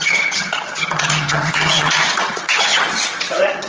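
Table tennis rally: a plastic ball struck back and forth with rubber-faced bats and bouncing on the table, a quick run of sharp clicks, over low hall noise, with a voice near the end.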